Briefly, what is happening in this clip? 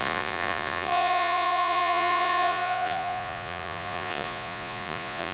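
SM30 diesel shunting locomotive running steadily as it pulls a passenger train past.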